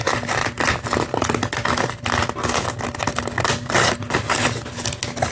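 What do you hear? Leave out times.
Folded paper rustling and crinkling as it is handled, pressed and tucked, with an irregular run of dry scrapes and crackles.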